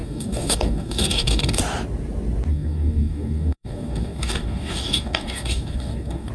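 Soft rustling of paper as a book's pages are handled and turned, with a single sharp click about one and a half seconds in.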